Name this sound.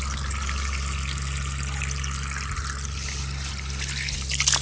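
pouring water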